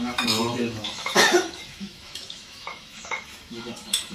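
Spoons and a ladle clinking against plates, bowls and a steel soup pot during a shared meal, a handful of separate clinks with voices in the background.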